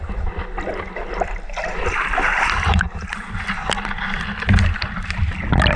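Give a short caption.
Shallow water sloshing and gurgling around a camera held in or just under the surface, in uneven surges with occasional handling knocks.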